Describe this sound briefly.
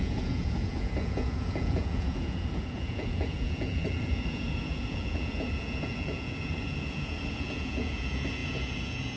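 A train passing through the station.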